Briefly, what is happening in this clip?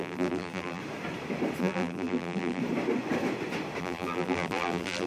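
Electric commuter train running at speed, heard from inside the carriage: a steady rumble of wheels on the rails with occasional sharp clicks from the track.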